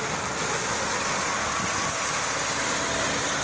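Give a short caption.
Tractor's diesel engine running steadily under load while its front-mounted reaper cuts standing wheat, a loud continuous mechanical din.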